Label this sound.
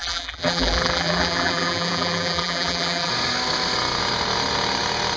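two-stroke engine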